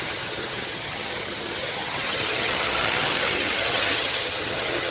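Steady indoor background noise: an even hiss with a low hum underneath. The hiss grows louder about two and a half seconds in.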